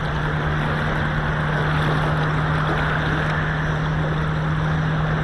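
Shallow river current rushing steadily over a riffle. A steady low hum runs underneath.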